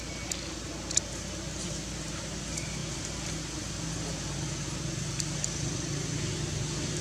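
Low, steady hum of a running engine that grows louder in the second half, with a few faint sharp clicks over it.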